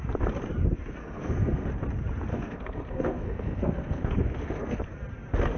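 Mountain bike ridden fast down a dirt trail, heard from a camera on the bike: wind buffeting the microphone, tyres rumbling over the dirt, and frequent knocks and rattles as the bike hits bumps. The noise jumps suddenly louder a little before the end.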